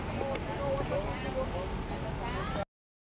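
Indistinct voices talking over a steady low rumble of outdoor background noise. The sound cuts off abruptly to total silence a little over two and a half seconds in.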